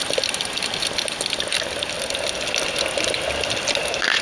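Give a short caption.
Underwater ambience recorded with the camera below the surface: a continuous crackle of many small clicks over a hiss of water, with a few louder clicks.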